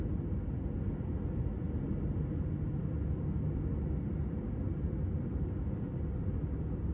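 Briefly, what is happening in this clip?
Jet airliner cabin noise: the steady roar of the turbofan engines and the airflow, heard from a seat over the wing, with a faint steady whine above it.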